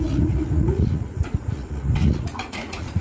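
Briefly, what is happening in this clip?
Eating at a table: chopsticks clicking against plates and noodles being eaten, heard as many short sharp clicks over a low rumble.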